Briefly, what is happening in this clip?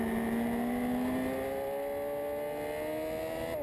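Motorcycle engine heard from a camera mounted on the bike at track speed, over a steady rush of wind.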